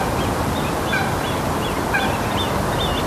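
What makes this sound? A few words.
grebe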